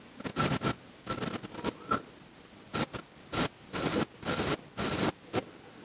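Large straight razor scraping through lather and stubble on the chin in about ten short touch-up strokes, with brief pauses between them.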